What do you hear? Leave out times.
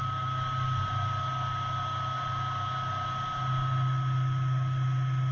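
DMG CTX gamma 3000 TC turn-mill machining centre's drives running while its milling head swivels.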